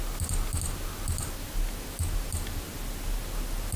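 Computer mouse buttons clicking: about half a dozen short, sharp clicks spread unevenly, most of them a quick double tick of press and release.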